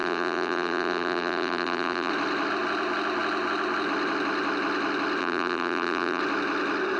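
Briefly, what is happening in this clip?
Radio-controlled Tiger I tank model's onboard sound unit playing a simulated tank engine, running steadily. Its pitch steps up and down several times as the throttle changes.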